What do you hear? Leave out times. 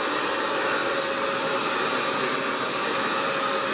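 Hoover FloorMate Edge wet hard-floor cleaner running steadily, its suction motor giving a constant whine as it scrubs and vacuums cleaning solution off a tile floor.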